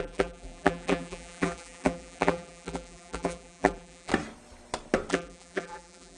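Two metal spatulas striking the steel top of a Vevor 22-inch flattop griddle, chopping sliced chicken breast in cheesesteak style, with frying sizzle underneath. The strikes come at a steady pace of about two to three a second.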